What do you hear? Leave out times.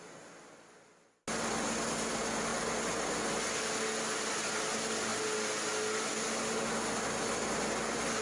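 Electric-motor-driven silage cutter running steadily while chopping green fodder stalks, a loud mechanical hum and rush of chopped material.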